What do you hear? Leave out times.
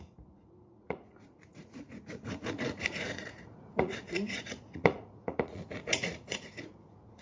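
Lemon rind being torn and peeled off by hand close to the microphone: short scratchy tearing and rubbing strokes in several flurries, with brief pauses between them.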